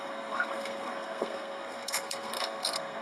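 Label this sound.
makeup compact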